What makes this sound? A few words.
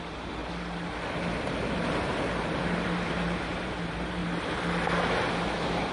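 ocean waves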